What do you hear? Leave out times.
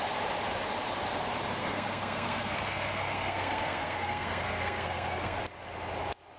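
CrossCountry InterCity 125 (HST) diesel train approaching and passing close at speed: a growing low engine drone with a high whine that sinks slightly in pitch as it goes by, and rolling wheel and rail noise from the coaches.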